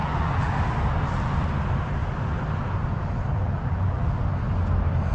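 Steady outdoor background noise: an even low rumble with a faint hiss over it, with no distinct event.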